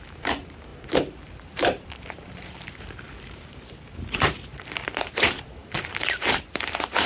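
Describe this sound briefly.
Thick pink slime, clear slime mixed with makeup, clay and foam, being squeezed, stretched and pressed by hand. It gives irregular sticky pops and crackles, with a few short pauses.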